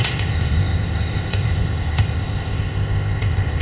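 A pair of sharp metallic clicks about a quarter second in, then faint scattered ticks, from a screwdriver and wrench working a rocker-arm valve adjusting screw and its lock nut. Under them runs a steady low hum.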